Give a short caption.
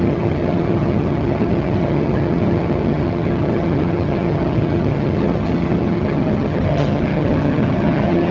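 City bus heard from inside, its engine idling with a steady hum while the bus stands.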